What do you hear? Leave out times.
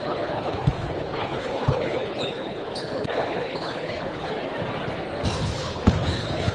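Basketballs bouncing on a hardwood gym floor during warm-ups, irregular thuds scattered throughout, over a steady murmur of voices in a large gym.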